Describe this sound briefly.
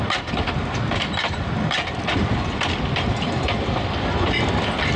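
Narrow-gauge carriages rolling past with their wheels clicking sharply over the rail joints.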